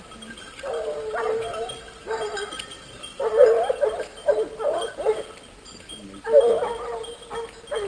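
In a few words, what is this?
dog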